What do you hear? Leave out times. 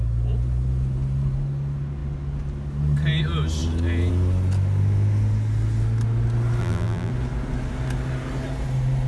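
Honda K20A four-cylinder engine of an Integra DC5 / RSX Type S with an aftermarket exhaust, heard from inside the cabin while driving: a steady, loud engine note whose pitch rises and falls in steps as the revs change.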